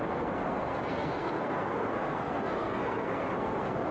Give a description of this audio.
Early morning winter atmosphere on Karol's bridge: distant birds and blended noise. Recorded with Soundman OKM on ZoomH2n